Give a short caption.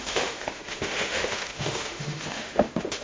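Plastic blister-pack toy packaging and packing paper rustling and crinkling as carded action figures are handled in a cardboard box.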